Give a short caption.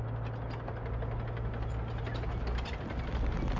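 War-film battle soundtrack.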